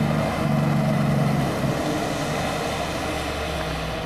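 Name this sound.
fire truck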